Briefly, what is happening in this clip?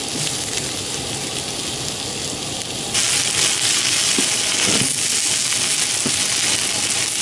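Food frying in a hot pan, a steady sizzle.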